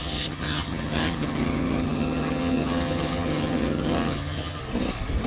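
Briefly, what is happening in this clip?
Motocross bike engine revving up again and again in rising sweeps as it pulls out of turns and down straights, backing off in between.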